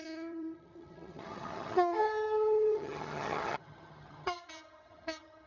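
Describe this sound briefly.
Train horns sounding a long run of short multi-tone blasts, the pitch changing from note to note, with the rumble of trains running through in between.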